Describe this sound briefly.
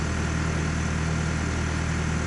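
Caterpillar 420E backhoe's diesel engine idling, a loud, steady, unchanging run.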